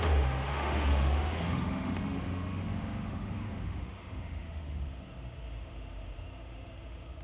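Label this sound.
vehicle engine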